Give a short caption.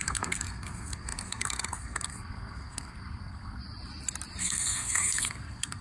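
Insects keep up a steady high-pitched drone throughout.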